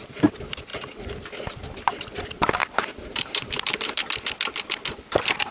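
Ratchet wrench clicking on a socket extension as the loosened engine mount bracket nuts are run off. A few scattered metallic clicks at first, then from about three and a half seconds in a fast, even run of clicks at about ten a second.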